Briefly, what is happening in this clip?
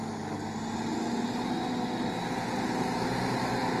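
Stock UAZ off-roader's engine pulling under load as it drives through deep mud, the revs rising and falling.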